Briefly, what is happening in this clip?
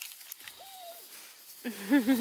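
Redbone Coonhound puppies making noise as they play.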